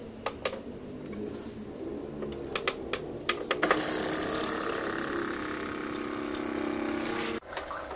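Aquaguard AquaSure purifier's pump running with a steady hum and a hiss of water, starting about halfway through and cutting off suddenly near the end. A few sharp clicks come before it.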